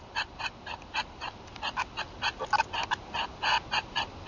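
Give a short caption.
SV1 Spiritvox ghost-box app playing through a smartphone's speaker.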